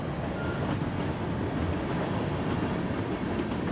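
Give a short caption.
Freight cars of a mixed freight train rolling past: a steady rumble of steel wheels on rail with clickety-clack over the rail joints, and a few brief high-pitched wheel squeals.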